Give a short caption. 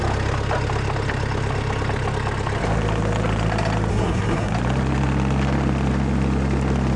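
A few sharp knocks.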